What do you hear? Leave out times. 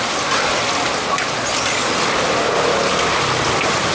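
Sweet potato balls deep-frying in oil in a large stainless-steel wok: a steady sizzle, with a long metal ladle and skimmer scraping and clinking against the wok as the balls are stirred and pressed.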